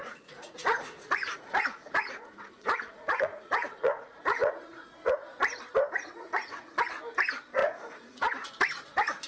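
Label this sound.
dog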